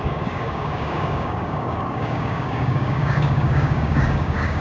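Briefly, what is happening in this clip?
Express train passenger coaches rolling past at speed.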